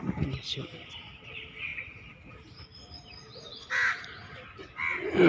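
Birds calling: faint chirping, with two short loud calls, one about three and a half seconds in and one near the end.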